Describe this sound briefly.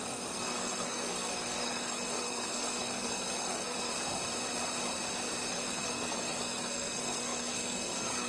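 GE Blue Arc machine cutting a superalloy pocket under electrolyte: a loud, steady rushing noise from the submerged arc discharge and high-pressure flushing, with several steady high-pitched whines over it.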